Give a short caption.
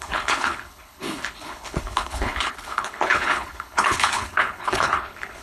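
Footsteps crunching over debris scattered on a hard floor: an uneven string of gritty steps.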